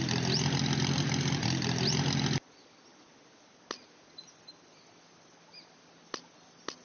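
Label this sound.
tractor engine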